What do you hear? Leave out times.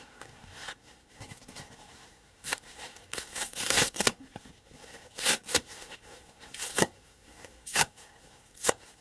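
Soft foam kitchen sponge torn apart by hand.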